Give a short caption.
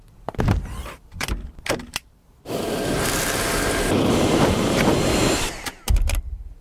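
Dyson V7 Animal cordless vacuum running in three stretches, a steady rush of suction with a high motor whine; in the first stretch the whine drops in pitch and comes back up, and in the last it rises as the motor starts. In between come bursts of sharp clicks and knocks.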